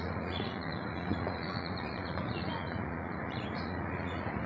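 Steady fairground background din: a low, even rumble with faint high chirps over it and one small click about a second in.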